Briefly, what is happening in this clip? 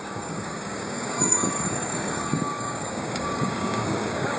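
Street traffic noise along a queue of cars waiting for gas, engines running.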